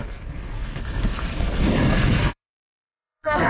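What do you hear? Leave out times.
Wind rush on the camera microphone and tyres rolling over a muddy mountain bike trail, building up.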